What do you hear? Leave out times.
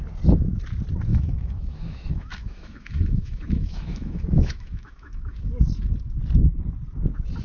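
Domestic chickens clucking and calling now and then, over a low, uneven rumble.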